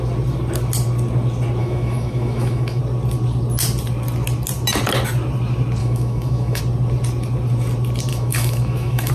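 Small clicks and light handling noises of beauty products and packaging being picked up and turned over, the loudest a short cluster about four and a half seconds in, over a steady low hum.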